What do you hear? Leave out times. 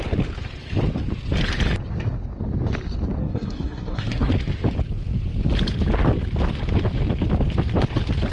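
Wind buffeting the microphone of a camera on a downhill mountain bike, mixed with the tyres, fork and frame rattling over a rough dirt trail at speed.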